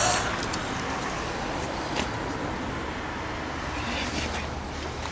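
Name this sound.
laughter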